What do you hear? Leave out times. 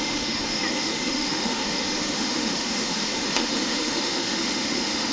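Coleman propane camp stove burner running with a steady low roar.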